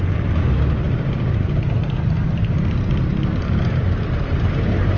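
Street traffic heard from a motorcycle moving slowly through it: a steady low engine rumble with road noise, from a jeepney and motorcycles close alongside.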